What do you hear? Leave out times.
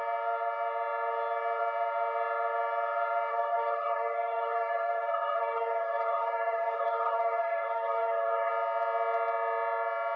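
A mix of several outdoor warning sirens sounding together (a Whelen, an XT22 and two Thunderbolts), all held at a steady pitch, so the tones merge into one loud sustained chord that beats and pulses slowly.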